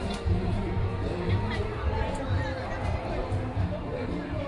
Wedding Banquet, The weather is very hot